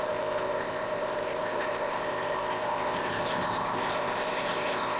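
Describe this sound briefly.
Antique Lionel electric toy trains running on tinplate track: a steady motor hum.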